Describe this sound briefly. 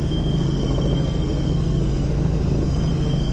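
Helicopter running, a steady loud drone of rotor and engine with rapid fast flutter and a high steady whine over it.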